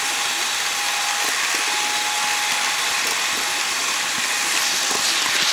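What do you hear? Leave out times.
HO scale model train running close to the microphone: steady whirring and rattling of the motor and small metal wheels on the track, with a faint steady whine.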